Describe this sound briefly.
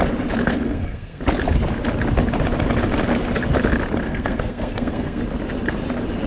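Mountain bike ridden down a rough trail, heard from a chest-mounted camera: continuous tyre roar and rattling of the bike over the ground.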